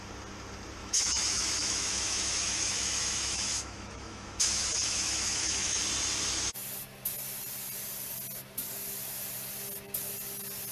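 Compressed-air gravity-feed paint spray gun hissing in trigger pulls as it sprays paint: a long pass starting about a second in, a second one about four and a half seconds in, then several shorter passes with brief breaks. A steady low hum sits under it.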